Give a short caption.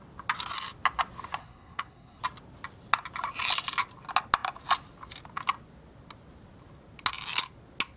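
Small die-cast model van handled in gloved hands.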